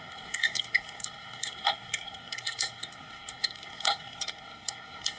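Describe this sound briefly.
Raindrops dripping onto a hard surface close to the microphone: irregular sharp ticks and taps, sometimes several in quick succession.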